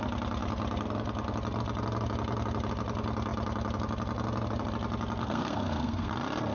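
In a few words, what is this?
motorcycle engine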